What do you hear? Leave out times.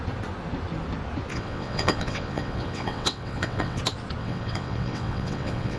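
Eating sounds: a spoon clicking against a bowl several times.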